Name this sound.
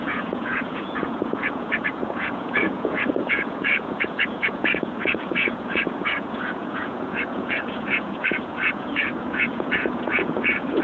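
duck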